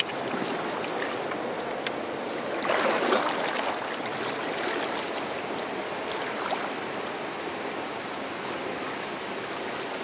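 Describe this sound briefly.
River water rushing steadily around a drifting raft, with small ticks of water lapping on the hull.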